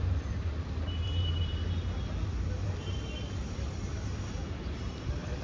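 Street traffic with a steady low engine rumble from a vehicle close by.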